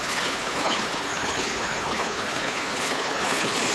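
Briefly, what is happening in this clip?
Diesel passenger trains moving through a covered station: a steady, dense din of engines and wheels on rail.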